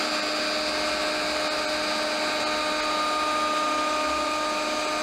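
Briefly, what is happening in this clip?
CNC router spindle running steadily while taking a very light finishing cut in laminated hardwood. The sound is a steady whine made of several held pitches, some of which fade in and out.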